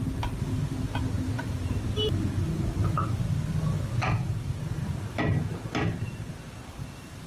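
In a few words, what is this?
cleaver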